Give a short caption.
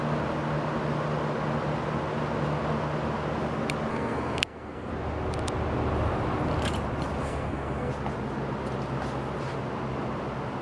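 Kmart box fan running.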